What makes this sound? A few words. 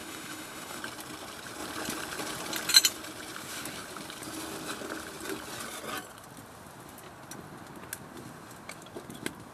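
handling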